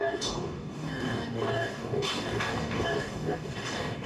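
Metal gym weights on a Smith machine clinking and clanking: several separate knocks, each followed by a short metallic ring.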